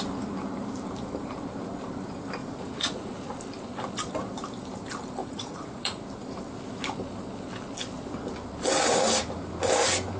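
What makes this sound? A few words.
noodle slurping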